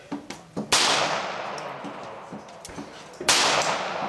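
Two shots from a suppressed .22 LR Ruger Mark II Target pistol, about two and a half seconds apart. Each is a sharp crack followed by a long echo that fades away.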